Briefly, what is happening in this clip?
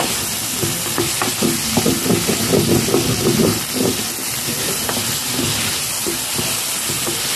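Meat, tomatoes and bell peppers sautéing with a steady sizzle in a nonstick pot, while a wooden spatula stirs them, scraping and knocking against the pot now and then.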